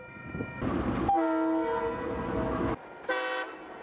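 KiwiRail DL-class diesel locomotive's multi-note horn sounding: a chord fades out, a rush of locomotive noise comes about a second in, and then another chord is held for about a second and a half. A moment after it cuts off, a Matangi electric multiple unit's horn gives one short blast.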